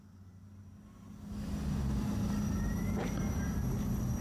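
A steam boiler's blowdown valve hiss cutting off abruptly right at the start as the valve is shut, then quiet background with a faint steady hum and a single sharp click about three seconds in.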